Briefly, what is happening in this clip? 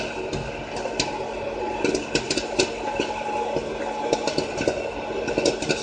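Popcorn kernels popping in irregular sharp clicks inside the metal popping chamber of a Rowe Silver Screen popcorn vending machine, over the machine's steady hum.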